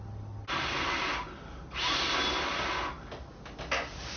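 A person breathing quietly, with two soft breaths, followed by a few faint clicks near the end.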